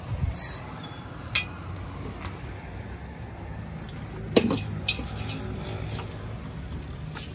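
Metal bar stools with black tube frames clinking and knocking against each other and the car as they are handled and loaded, in a few separate knocks, the loudest a little past halfway, over a steady low rumble.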